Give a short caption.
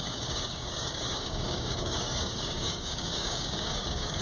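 Heavy rain on the windshield and roof of a Dodge Ram pickup, heard from inside the cab, over the truck's steady engine and road noise while driving through a thunderstorm.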